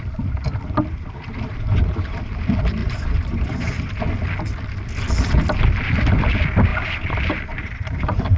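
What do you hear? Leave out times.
Water rushing and splashing along the hull of a small aqu@muse sailing dinghy under way, with irregular knocks of chop against the hull and wind buffeting the microphone.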